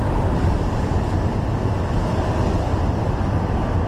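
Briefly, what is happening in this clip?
Motorcycle riding along, its engine running under heavy wind rush on the bike-mounted microphone.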